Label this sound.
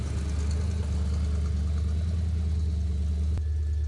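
car engine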